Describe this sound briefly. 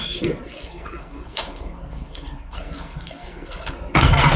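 A cardboard record mailer being handled and its thick packing tape cut with scissors: scattered sharp snips, clicks and rustles.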